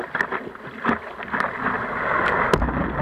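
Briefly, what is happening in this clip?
Sea water splashing and rushing against an action camera's waterproof case in the surf, muffled, with frequent knocks of water and spray on the case.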